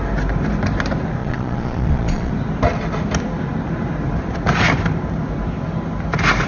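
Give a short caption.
Handling noise from an Acer Aspire E5-573G laptop's plastic case: scattered light clicks and short scrapes.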